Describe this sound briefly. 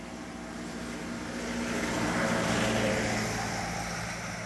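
A motor vehicle passing by on the road.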